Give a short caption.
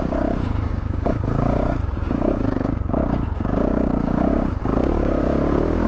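2022 Yamaha YZ450F's single-cylinder four-stroke engine, revving up and easing off again and again as the bike is ridden over a rough dirt trail. Frequent knocks and rattles come from the bike over the bumps.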